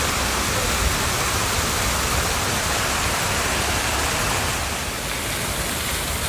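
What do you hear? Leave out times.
Fountain jets splashing into a pool.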